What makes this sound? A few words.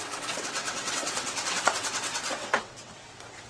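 sewing machine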